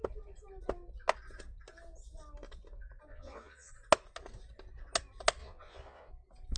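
Metal pry tool clicking and scraping along the seam of a plastic laptop bottom cover, with sharp irregular snaps and cracks as the cover's edge is forced, the loudest a little before the middle. The cover resists because a hidden screw still holds it.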